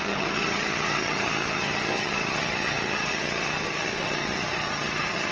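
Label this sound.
diesel engine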